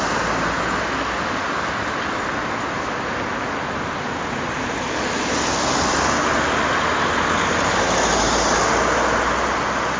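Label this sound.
tram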